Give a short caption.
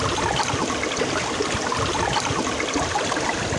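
Shallow stream water running and trickling, with small splashes as a hand dips a clear fish tank into the water to release the fish.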